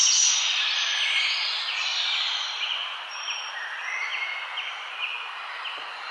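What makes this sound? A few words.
birds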